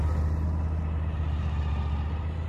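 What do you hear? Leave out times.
Large motorcycle running at low speed while it circles.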